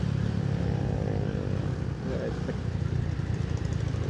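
Motorcycle engine pulling under throttle while riding, its pitch rising in the first second or so, over a heavy steady low rumble of wind and road noise.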